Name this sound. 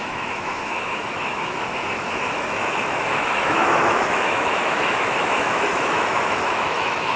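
river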